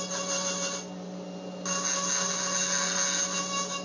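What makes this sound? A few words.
rotary tool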